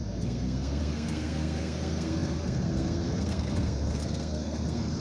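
Car driving off across the railroad tracks, heard from inside the cabin: a steady low rumble of engine and tyres on the road.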